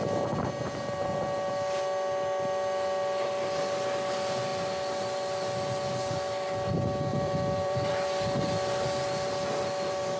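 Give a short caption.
Electric pressure washer spinning up and running steadily: a whine of several steady tones over the hiss of the water jet.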